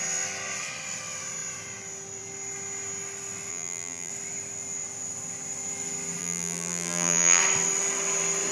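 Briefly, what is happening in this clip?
Align T-Rex 500 electric radio-controlled helicopter in flight: a steady whine from its motor and rotor blades that swells and fades as it passes back and forth, loudest on a few close passes.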